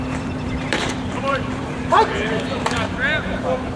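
A single sharp pop about a second in, a pitched baseball smacking into the catcher's mitt, with a lighter click near the end. Voices call out in between, over a steady low hum.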